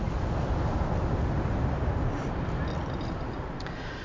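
Seaside ambience: a steady low rumble of ocean surf.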